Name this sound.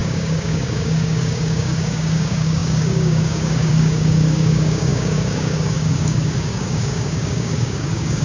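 engine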